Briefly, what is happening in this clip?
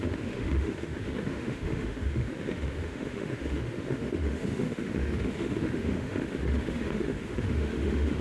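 Heavy rain falling steadily on the ground and the surroundings.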